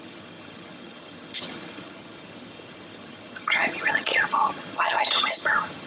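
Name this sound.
whispering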